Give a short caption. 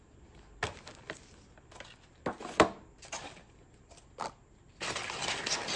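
Plastic takeout packaging being unpacked: sharp clicks and knocks of clear plastic containers and sauce-cup lids set down and handled.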